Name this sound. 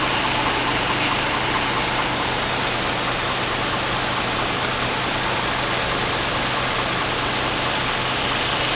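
truck engine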